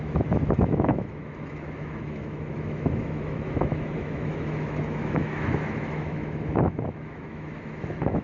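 Steady engine hum and road noise inside a moving vehicle's cabin, broken by a quick cluster of sharp rattling knocks about half a second in and single knocks every second or two after.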